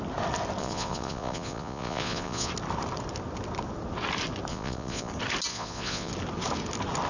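Dog eating dry kibble from a steel bowl and nosing about on gravel: scattered crunches and clicks, the sharpest about three-quarters of the way through.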